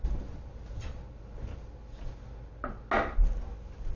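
Footsteps on a hardwood floor, a faint knock roughly every 0.7 s, then a louder, sharper knock about three seconds in.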